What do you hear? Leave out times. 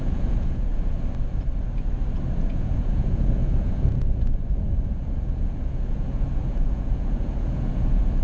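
Steady low engine and road rumble of a moving vehicle, with a low hum and a faint high whine over it.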